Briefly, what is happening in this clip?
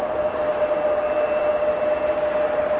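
Boeing 787-9 jet engines running steadily: a loud rushing noise with a steady whine held at one pitch.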